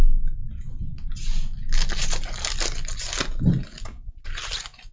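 Foil wrapper of a Panini Mosaic trading card pack being torn open by hand: a run of crinkling, ripping rustles, with a shorter crinkle near the end.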